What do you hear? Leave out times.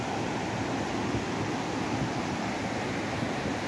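A river in flood, thick with mud, rushing in a loud, steady torrent.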